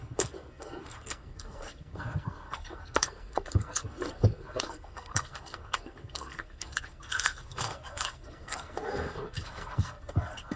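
Close-miked eating sounds: chewing and wet mouth clicks and smacks, with an occasional tap of a spoon or fork against a ceramic bowl.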